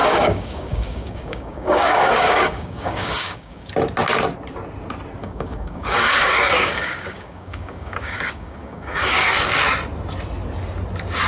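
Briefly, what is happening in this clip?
Pen strokes scratching across a plywood sheet, in short irregular runs.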